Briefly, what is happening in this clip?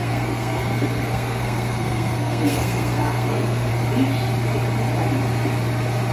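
Bombardier R179 subway car humming steadily: a low, level drone with a few faint steady tones above it, the pitch neither rising nor falling.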